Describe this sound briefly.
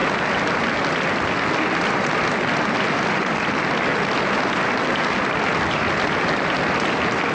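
Large theatre audience applauding steadily, a dense, even clapping that holds at one level throughout.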